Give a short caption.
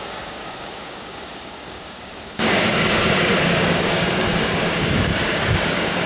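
Freight train of tank wagons rolling past, a steady rumble of wheels on rail that builds up, holds.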